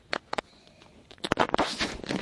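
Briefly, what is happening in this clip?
European hedgehog huffing and snorting in short breathy bursts, mixed with sharp clicking pops: the defensive warning noises of an agitated hedgehog.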